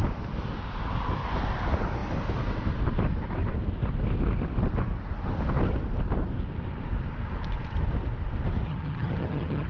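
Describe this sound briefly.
Wind rushing steadily over the microphone of a camera on a moving bicycle, with road traffic passing alongside.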